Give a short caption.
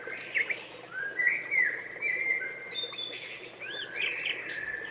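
A busy chorus of small birds chirping and singing, with many short calls overlapping one another.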